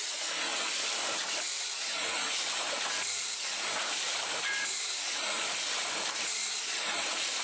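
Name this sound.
tube filling machine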